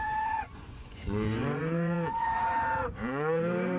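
Cattle mooing: three calls. A short one ends about half a second in, a long one in the middle rises, holds and falls away, and a third rises near the end.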